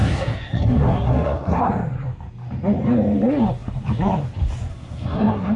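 Two dogs play-growling at each other as they tussle over a toy, a string of short growls that rise and fall in pitch.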